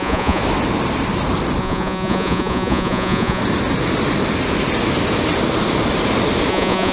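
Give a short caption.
Strong ocean surf breaking and washing up the sand, mixed with wind buffeting the microphone.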